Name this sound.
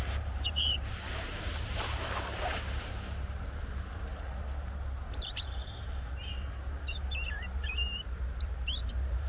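robin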